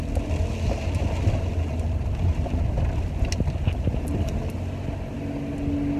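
Road noise heard from inside a moving taxi's cabin: a steady low rumble of the car driving. A steady hum joins about five seconds in.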